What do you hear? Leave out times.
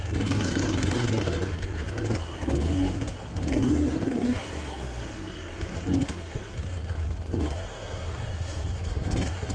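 Enduro dirt bike engine revving up and down in repeated bursts as the bike is worked up a rocky stream bed.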